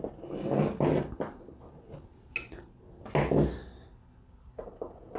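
Small parts from a Watts 009 backflow preventer's check assembly, a coil spring and check disc, being handled and set down on a tabletop: light rustling, a sharp click about two and a half seconds in, then a dull thump, and a few faint clicks near the end.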